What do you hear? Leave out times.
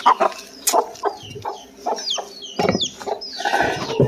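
Chickens clucking, with many short high chirps, over the scraping and rattling of dirt and small stones being cleared from a cage floor by hand and with a hand scraper.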